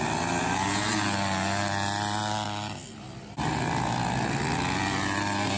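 Several pit bike engines racing past together, their pitch rising and falling with the throttle and gear changes. The sound drops briefly a little past halfway through, then comes back at full strength.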